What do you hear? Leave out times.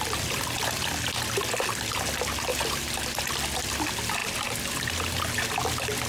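Water from a weeping-wall fountain running down its stepped cement ledges. It makes a steady trickling and splashing, with many small drops falling from ledge to ledge.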